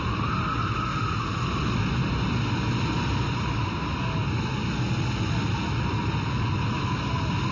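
Storm at sea: a steady, heavy rumble of wind and surging waves, with a faint thin tone above it that rises and falls slowly, about half a second in and again near the end.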